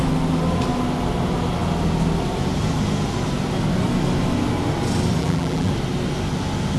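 Diesel engine of a MAN Lion's City G articulated city bus running with a steady drone whose pitch shifts a few times.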